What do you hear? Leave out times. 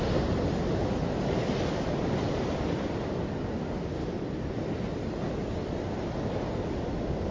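Ocean surf.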